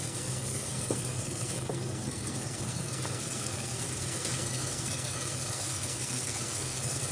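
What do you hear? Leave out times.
Tomato masala gravy sizzling steadily in oil in a kadhai as it cooks down until the oil separates, over a steady low hum.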